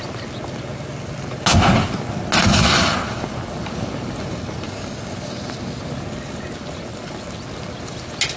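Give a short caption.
Disposable plastic butane lighters burning in a fire, crackling and popping.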